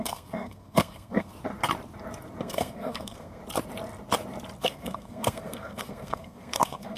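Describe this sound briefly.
Yellow Hunter rubber wellington boots squelching in thick wet mud as the wearer treads and steps about.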